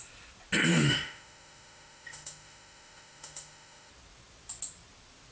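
A man clears his throat once, sharply, about half a second in, followed by a handful of faint computer mouse clicks spaced a second or so apart.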